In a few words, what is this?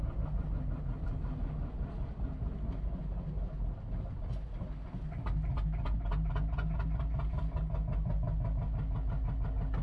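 boat engine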